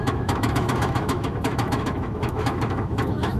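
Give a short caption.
Georgia Scorcher roller coaster's chain lift hauling the train up the lift hill.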